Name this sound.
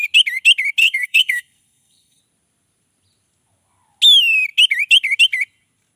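thrush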